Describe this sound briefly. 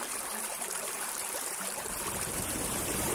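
Running water rushing over rocks in a stream cascade.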